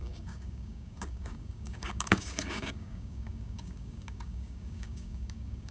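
Small clicks and rustling from hands working on an iPhone 5 with a suction cup, with a sharper click about two seconds in and faint ticks after it.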